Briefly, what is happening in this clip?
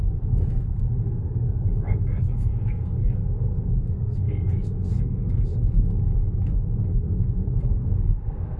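Steady low rumble of a car's engine and tyres, heard from inside the cabin while driving along a road at speed, with a few faint clicks.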